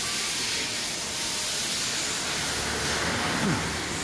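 Steady hiss of workshop background noise, with one short tone falling in pitch about three and a half seconds in.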